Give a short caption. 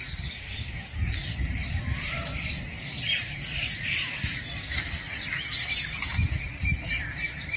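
Many small birds chirping together in a faint, busy evening chorus, with a few separate short calls among them.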